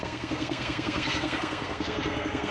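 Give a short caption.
Engine-driven sawmill circular saw running steadily while ripping a mindi log into planks, the engine's even beat under the noise of the blade cutting.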